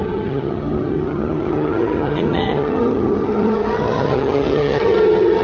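Several sport motorcycle engines running and revving together, their overlapping tones rising and falling.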